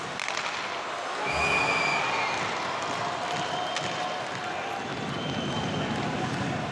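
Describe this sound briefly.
Ice hockey arena sound: a steady murmur of the crowd, swelling now and then, with several sharp clicks of sticks and puck on the ice.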